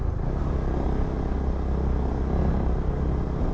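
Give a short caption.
KTM 390 Adventure's single-cylinder engine running as the bike is ridden, its note rising and falling with the throttle.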